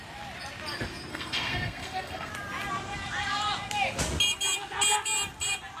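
Men shouting in a street brawl. In the last second and a half a horn gives about four quick, high-pitched toots.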